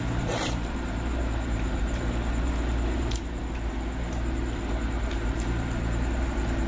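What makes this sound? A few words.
mechanical hum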